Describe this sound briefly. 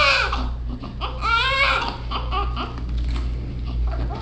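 Newborn baby crying.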